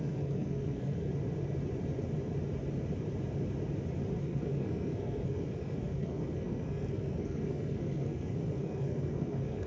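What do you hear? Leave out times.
Steady cabin noise of an Airbus A220-300 airliner in flight, heard from inside the cabin: the even, deep rush of its Pratt & Whitney PW1500G geared turbofan engines and the airflow, with a low steady hum and no change in level.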